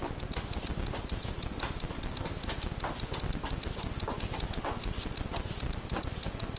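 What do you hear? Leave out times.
A small comb raked fast and over and over through a boy's straight hair, making a quiet, continuous crackle of dense tiny clicks.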